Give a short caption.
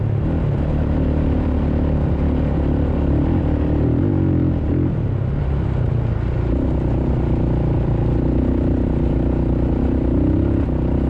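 Off-road vehicle's engine running hard at speed across sand, its pitch rising and falling with the throttle.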